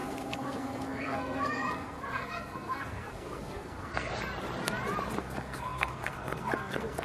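A goat crunching a cucumber held out by hand, with a run of short crisp snaps through the second half. High, wavering voice-like calls go on in the background throughout.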